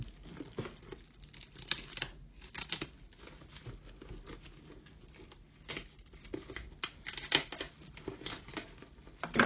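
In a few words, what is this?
plastic wrap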